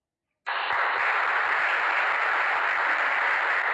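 Steady, dense applause that cuts in abruptly after about half a second of dead silence.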